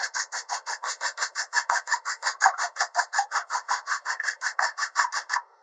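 Two eggs being beaten in a small metal bowl, the utensil scraping the bowl in fast, even strokes of about eight a second, stopping near the end.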